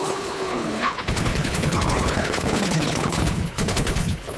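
Mounted machine gun firing a long rapid burst of about two seconds, starting just over a second in, then a second short burst, with a vehicle engine running underneath.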